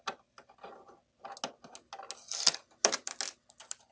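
Orange shipping tape being peeled off the plastic casing of an HP LaserJet Pro M127fn laser printer: a faint run of small clicks and short rasping peels, the loudest a little past halfway.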